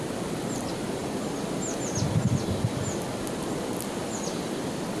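Small songbirds calling faintly: a scattered series of short, high, thin notes, each falling in pitch, with a few soft low thumps near the middle.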